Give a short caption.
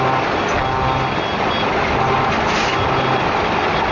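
Fire trucks' horns sounding in short repeated blasts, and a siren winding up.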